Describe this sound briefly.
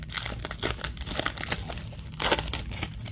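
Baseball card pack wrapper being torn open and crinkled by hand.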